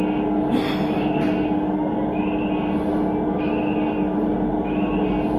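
Airport fire truck's engine and water pump running under load while its bumper turret sprays, a steady drone with a constant hum, heard through a television's speakers. A faint short high chirp repeats about every second.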